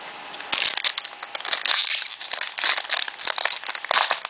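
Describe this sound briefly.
Foil wrapper of a Pokémon EX Dragon booster pack being torn open and crinkled by hand.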